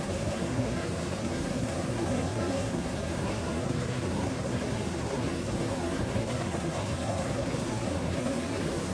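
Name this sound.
boat engine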